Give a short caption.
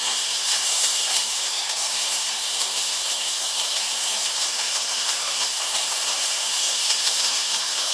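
Large sawmill band saw running and sawing through a log, a steady high hiss of the blade in the wood.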